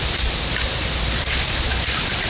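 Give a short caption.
Scattered light ticks and crackles of dry brush and leaves as an animal moves through undergrowth, over a faint outdoor hiss.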